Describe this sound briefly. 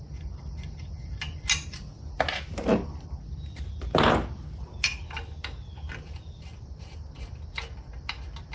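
Hands working the air cleaner back cover and its fasteners off a generator engine: scattered small clicks and rattles of parts being handled.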